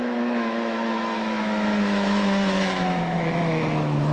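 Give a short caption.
Rally car engine heard as the car approaches at speed.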